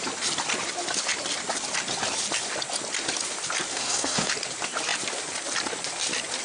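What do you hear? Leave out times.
Hikers' footsteps on a dry, leaf-strewn dirt trail, many short irregular steps and rustles, over a steady high-pitched hum of forest insects. Faint voices come through now and then.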